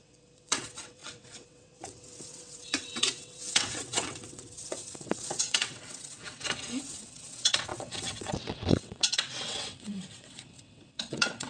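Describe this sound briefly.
Thin plastic food bags crinkling and rustling as cut squash cubes are handled and packed, with many small clicks and knocks of the pieces and a glass dish.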